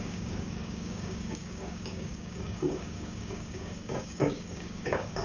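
Sliced onions sizzling softly in oil in an aluminium pot as a wooden spatula stirs them, with several short scrapes and knocks of the spatula against the pot, most in the second half. A steady low hum runs underneath.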